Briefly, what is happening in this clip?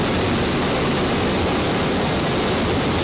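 Aircraft engine noise inside the cockpit of a small plane on its approach to landing, loud and steady, with a high whine that slowly falls in pitch.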